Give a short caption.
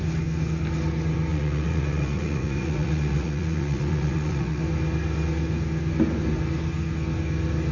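A steady low machine drone, an engine or motor running without change.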